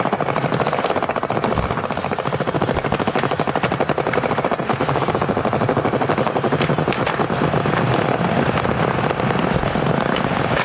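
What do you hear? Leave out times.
Skateboard wheels rolling over plaza paving tiles: a continuous rumble with a rapid clatter over the tile joints, broken now and then by the snap of a tail pop and the crack of a board landing during a line of flatground tricks.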